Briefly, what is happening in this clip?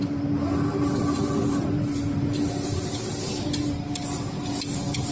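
Automatic spray-painting machine: compressed-air spray guns hissing in repeated on-off bursts as the gun head traverses the panels.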